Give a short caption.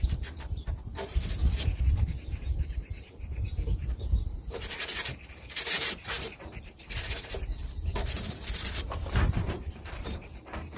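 A bare hand rubbing and wiping across textured fiber cement siding, working white cement paste into exposed screw heads: a series of short, irregular rasping strokes.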